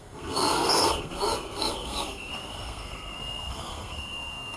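High whine of an RC jet's electric ducted fan, rising and falling in pitch about five times in quick succession with a rush of air, then holding a steady, fainter whine.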